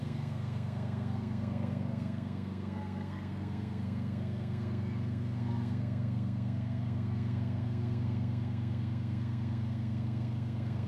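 A motor or engine running steadily, a constant low hum.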